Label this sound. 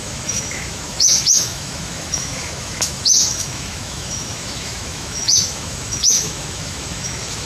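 chirping animal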